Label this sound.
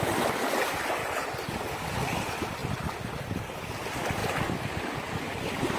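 sea waves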